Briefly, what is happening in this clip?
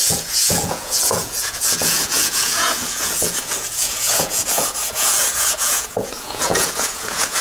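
A paper towel rubbing walnut oil finish into a carved wooden plate: continuous swishing rubs over the wood, with scattered light knocks.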